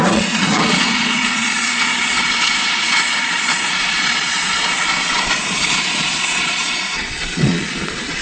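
Gas torch fire lighter, fed by a hose from a gas bottle, hissing steadily as its flame is held to the wood in a steel braai stand. A metal clank rings briefly just after the start, and a log knocks onto the grid near the end.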